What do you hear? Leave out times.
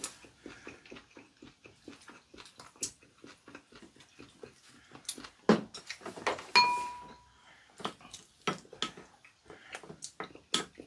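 Metal spoons and chopsticks clicking and clinking against ceramic soup bowls and plates, a couple of clinks ringing briefly, mixed with chewing and slurping of soup.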